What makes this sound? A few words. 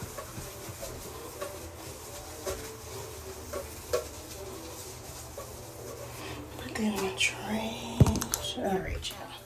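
sink cleaning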